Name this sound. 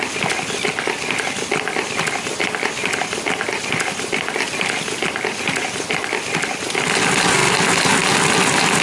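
model engine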